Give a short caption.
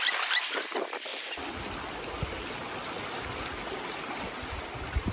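Shallow seawater washing and trickling around shoreline rocks as a steady wash.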